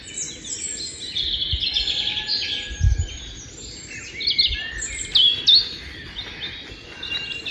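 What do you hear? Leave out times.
Several songbirds singing at once in a busy chorus of overlapping chirps, whistles and trills, with a few low rumbles now and then.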